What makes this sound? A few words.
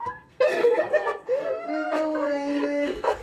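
laughter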